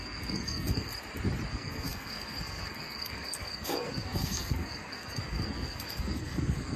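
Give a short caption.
Insects chirping steadily in a continuous high-pitched pulsing trill, with soft low thumps and rustles underneath.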